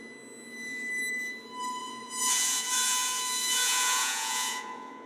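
Sheet-metal shell of a heater-coil dummy load buzzing with the amplifier's test tone, shaken by the magnetic field around the heater coils. The tone swells from about a second in, turns into a loud, harsh buzz for about two seconds as the amplifier is cranked up, then eases off.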